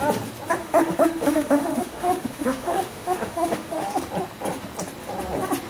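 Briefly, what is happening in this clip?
A litter of two-week-old Bernese Mountain Dog puppies whimpering and squeaking.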